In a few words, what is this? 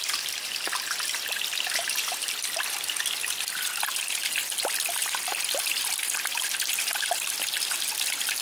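trickling water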